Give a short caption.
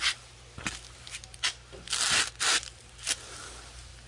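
Handling and movement noise.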